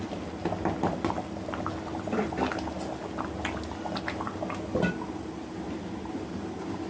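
Thick mutton dalcha gravy bubbling at the boil in a kadai, with scattered wet pops and plops as it is stirred with a wooden spoon. There is one sharper knock a little past four and a half seconds in.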